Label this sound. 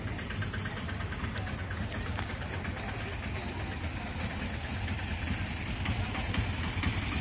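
vehicle engine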